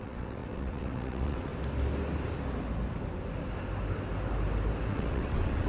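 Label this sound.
traffic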